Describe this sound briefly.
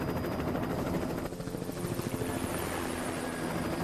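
Helicopter flying low and close, its rotor beating rapidly and steadily.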